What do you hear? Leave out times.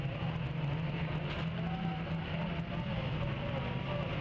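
Engines of several banger racing cars running together in a race, a loud steady drone with engine notes wavering up and down as the drivers rev.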